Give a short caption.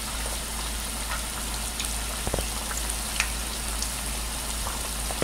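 Chicken pieces coated in flour and cornstarch shallow-frying in hot oil in a pan.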